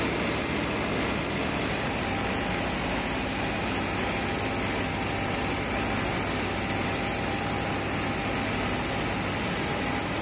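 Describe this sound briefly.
Mahindra Novo tractor's diesel engine running steadily, with a steady high whine over the engine noise.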